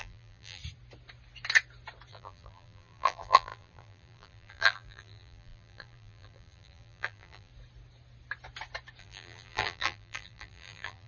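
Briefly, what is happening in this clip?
Scattered small clicks and knocks of hands working plastic and brass pipe fittings.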